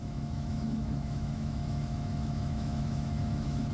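Motorboat engine running steadily at speed, with the rush of wind and water over it.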